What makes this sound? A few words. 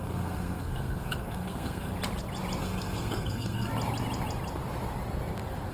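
ambience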